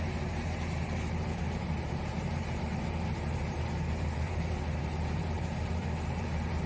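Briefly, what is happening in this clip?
Large boat engine idling steadily, a low, even drone.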